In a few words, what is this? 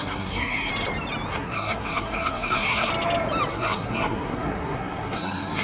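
gull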